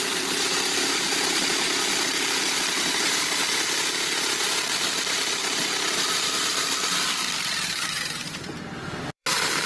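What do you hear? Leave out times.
A run of power-tool noise in short clips that each cut off abruptly. In one of them an electric jigsaw saws through a wooden board, its motor pitch rising and falling. The last clip is a quieter steady hum.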